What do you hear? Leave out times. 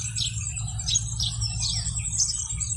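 Many small birds chirping in quick, short calls throughout.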